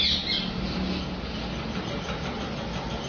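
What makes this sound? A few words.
bird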